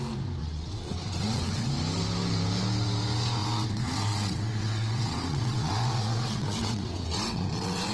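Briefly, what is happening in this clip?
Monster truck engines revving hard through a race, their pitch climbing and dropping again and again as the drivers get on and off the throttle.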